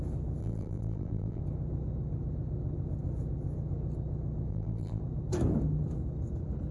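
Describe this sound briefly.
Dodge Ram pickup's engine idling steadily.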